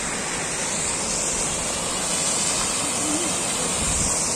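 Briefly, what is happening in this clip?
Small waterfall pouring into a rock pool: a steady rush of falling water that grows gradually louder.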